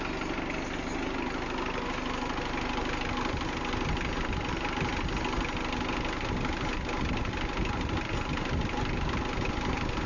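Mitsubishi 4D56 four-cylinder diesel engine idling steadily while it warms up to operating temperature to bleed air from the cooling system after a water pump replacement.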